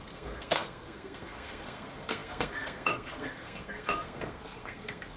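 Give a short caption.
Handling of small craft tools and a cutting mat on a wooden table: a craft knife set down, the mat slid off the book and put down, a tool jar touched. It sounds as a scatter of separate light clicks and knocks.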